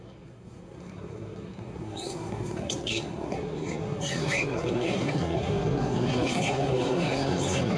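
Macaque monkeys giving short, high-pitched squeaks, several in quick succession from about one and a half seconds in. Under them a motorcycle engine approaches, growing steadily louder.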